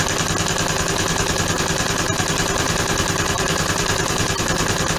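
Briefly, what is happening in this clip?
Small tea-light-heated Stirling engine running: an even, rapid mechanical ticking from its flywheel, crank and beam linkage.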